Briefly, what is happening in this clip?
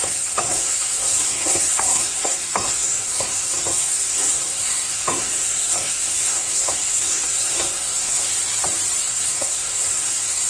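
Wooden spatula stirring and scraping chopped broccoli leaves and sliced green olives around a nonstick frying pan while they sizzle in oil. The scrapes come irregularly throughout.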